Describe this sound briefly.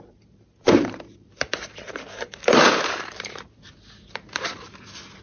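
Rubber balloons being handled and cut open with scissors.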